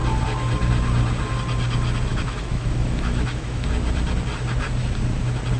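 Gamsol-moistened paper blending stump rubbing over colored pencil on paper in small circles: a soft, repeated scratchy swishing. A steady low electrical hum runs beneath it.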